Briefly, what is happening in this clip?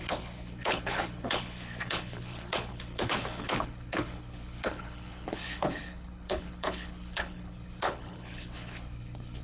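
Hand hammer driving nails into wooden framing lumber.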